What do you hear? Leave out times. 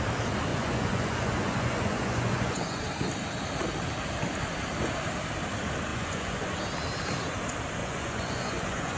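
Muddy floodwater rushing through a washed-out road bed.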